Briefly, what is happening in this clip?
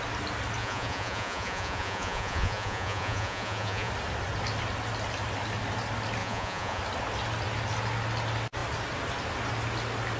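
Steady rain falling, an even hiss with scattered drop ticks.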